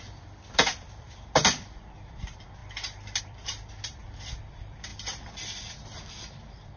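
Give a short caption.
A shovel mixing peat moss into compost dirt in a wheelbarrow: the blade scrapes through the soil and knocks against the tub in irregular sharp strikes.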